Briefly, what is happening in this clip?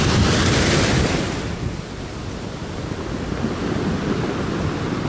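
Ocean surf.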